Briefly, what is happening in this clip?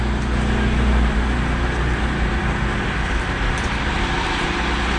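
Steady low rumble of motor traffic.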